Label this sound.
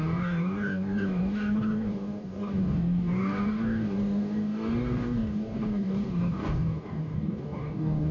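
car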